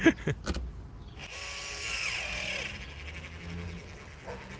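Caulking gun squeezing sealant into rust holes along a car's windshield frame: a mechanical whirr, with a sharp knock near the start.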